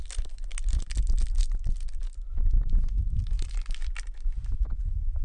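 Plastic snack wrapper crinkling and tearing open, then crunchy bites and chewing from about two and a half seconds in, over a steady low rumble.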